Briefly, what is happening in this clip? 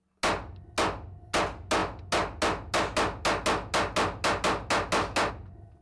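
Semi-automatic pistol fired rapidly in an indoor shooting range.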